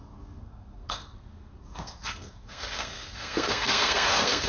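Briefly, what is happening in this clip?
A cardboard box being handled.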